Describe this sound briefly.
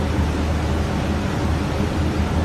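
Steady rushing of slurry gushing from pipes into a concrete tailings settling tank, over a low, steady hum of plant machinery.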